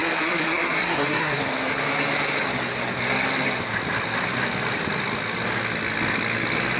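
Diesel engine of a log-loaded semi truck running hard under load, its engine note shifting in pitch a few times as the revs change.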